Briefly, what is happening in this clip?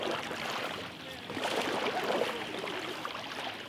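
Stand-up paddle strokes in calm water.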